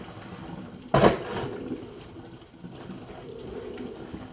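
Kitchen tap running steadily into a stainless steel sink, with one loud clatter of cookware about a second in as dishes are washed.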